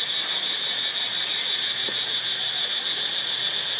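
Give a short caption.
A steady, high-pitched insect chorus with a fast pulsing trill, growing slightly louder as it goes on.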